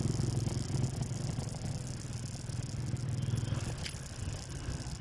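Motorcycle engine running at a low, pulsing rumble, with a single sharp click about four seconds in.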